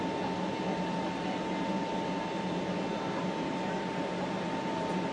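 Airbus A320neo cabin noise during the climb after takeoff: a steady engine and airflow rush heard from a window seat beside the engine. A steady whine from the engine runs through it.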